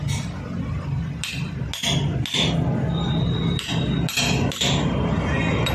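A hammer striking an engine valve used as a drift, driving a new crankshaft rear main oil seal into a Mahindra 265 DI tractor engine: sharp metallic taps about half a second apart in short runs, several with a brief ring.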